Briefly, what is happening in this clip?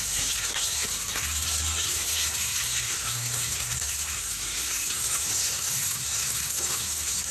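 Sliced chillies and curry leaves frying in hot oil, a steady sizzle full of crackles.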